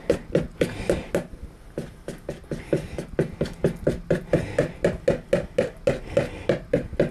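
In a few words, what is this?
spoon stirring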